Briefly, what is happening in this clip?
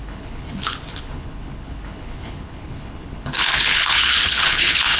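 Dry, curled wood shavings from spoon carving tumbling and rustling onto wooden spoons and a stump.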